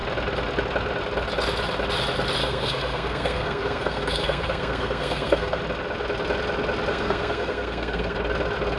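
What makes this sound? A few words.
machine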